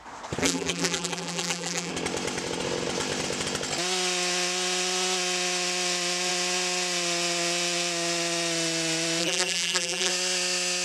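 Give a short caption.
Stihl MS661 chainsaw running at full throttle while cutting through a large beech log, its engine note steady under load and sagging in pitch as the chain bites.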